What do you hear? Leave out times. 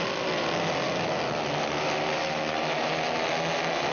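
Several 150 Kayak-class racing kart engines running hard around a dirt track. Their overlapping engine notes rise and fall as the karts accelerate and back off.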